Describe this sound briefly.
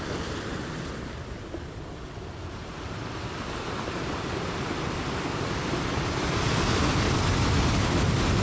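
Small waves of a calm sea washing onto a sandy shore, with wind on the microphone.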